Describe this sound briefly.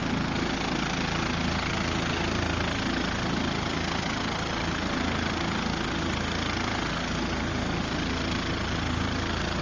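Light turbine helicopter running on the ground before take-off, its main rotor turning at speed: a loud, steady rotor and engine noise with a low pulsing beat.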